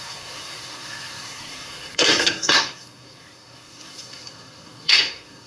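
Glass lid set onto a stainless steel saucepan, two quick sharp clanks about one and a half seconds in, then one more sharp knock near the end. A faint steady hiss of the simmering pot runs underneath.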